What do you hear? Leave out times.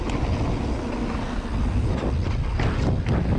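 Mountain bike rolling fast down a dirt trail: steady wind noise on the microphone and tyre rumble, with occasional clicks and knocks as the bike goes over bumps.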